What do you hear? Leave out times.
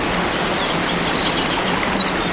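Background nature ambience: small birds chirping and twittering at scattered moments over a constant hiss, with a low steady hum beneath.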